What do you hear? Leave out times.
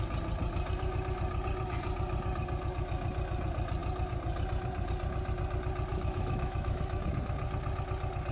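Swaraj mini tractor's diesel engine running steadily under load with an even, rapid beat as it pulls a single-bottom mouldboard plough through the soil.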